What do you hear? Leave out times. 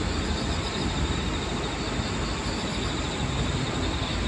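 Outdoor ambience of steady rushing wind noise, heaviest in the low rumble, with a fast pulsing chirr running high above it.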